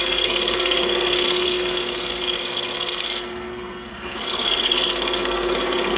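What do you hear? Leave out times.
Scroll saw running, its blade reciprocating through a block of wood about an inch and a half thick to cut the interior openings of chain links. The motor's steady hum sits under the cutting noise.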